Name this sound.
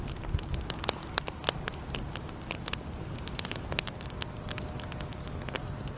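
campfire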